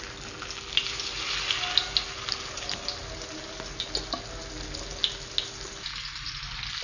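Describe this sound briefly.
Masala-coated pomfret pieces shallow-frying in hot oil on a dosa tawa.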